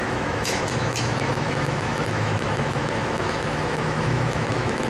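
Computer mouse clicking over and over, several clicks a second at an irregular pace, while the clone stamp brush is worked across the image, over a faint steady low hum.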